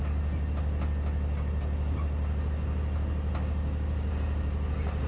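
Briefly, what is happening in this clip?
Dump truck engine running at a steady low drone as the loaded truck creeps along tailgate-spreading gravel.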